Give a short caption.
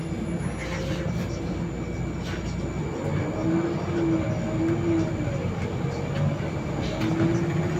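Inside a Solaris Urbino 18 III articulated city bus moving off and driving on a wet road: a steady drivetrain hum with a whine that rises and falls in pitch as the bus gathers speed, over road and tyre noise, with a couple of short rattles or clicks from the cabin.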